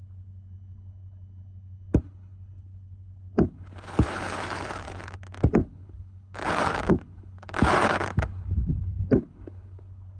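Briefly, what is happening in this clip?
Winda Neon Beef 5-inch canister fireworks shells being fired in succession.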